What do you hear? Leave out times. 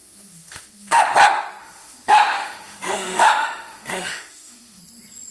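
A small wire-haired terrier barking repeatedly: about a dozen sharp barks at uneven intervals, some coming in quick pairs.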